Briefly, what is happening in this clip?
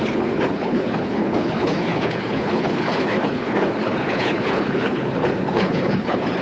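Diesel switcher locomotive's multi-note air horn blowing the grade-crossing signal: long, long, short, long.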